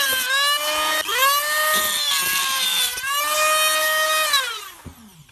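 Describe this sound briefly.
Rotary multi-tool with a small cutting disc whining at high speed as it cuts plastic tabs off a brake light housing, its pitch sagging and recovering each time the disc bites.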